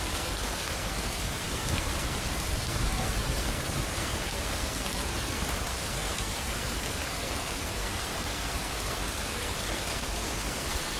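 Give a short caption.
Steady rain falling, an even hiss.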